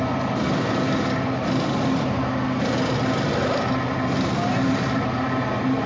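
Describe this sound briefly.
A Ferrari Formula 1 car's engine running at a steady idle while the car stands for a pit stop.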